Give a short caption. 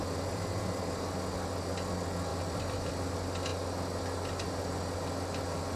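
Diesel engine of a John Deere 333G compact track loader running steadily under load while its hydraulic Reist RotoRake power rake churns through soil and stones, with gritty rattling and scraping.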